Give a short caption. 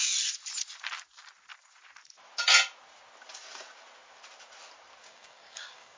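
Cordless drill turning a 64 mm hole saw through house siding, cutting in two runs.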